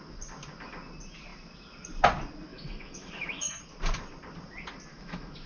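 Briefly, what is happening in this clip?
Songbirds chirping with short high calls and a rising whistle, over a steady high insect buzz, broken by a few sharp wooden knocks from framing work.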